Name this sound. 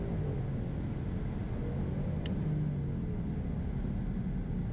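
car engine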